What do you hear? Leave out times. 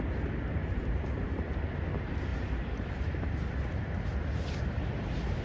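Wind buffeting the microphone over a steady low outdoor rumble, swelling and easing in gusts, with faint crunching footsteps in snow.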